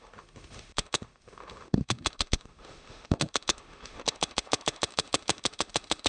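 Paintball marker firing at close range: a few single shots, then a rapid string of about six or seven shots a second from about halfway through.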